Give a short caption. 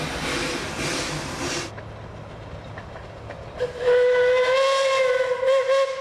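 Narrow-gauge steam locomotive working hard past close by with rapid exhaust beats.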